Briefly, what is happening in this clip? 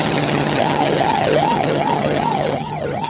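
A dense din of city construction and traffic noise with a rapid hammering like a jackhammer.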